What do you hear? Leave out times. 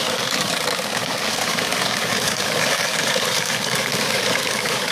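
Children's battery-powered ride-on ATV driving along a gravel path: a steady motor-and-gearbox drone, with the hard plastic wheels crackling over the gravel.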